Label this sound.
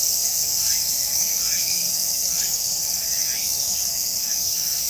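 insects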